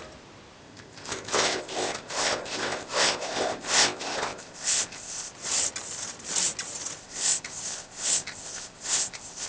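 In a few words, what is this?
crosscut saw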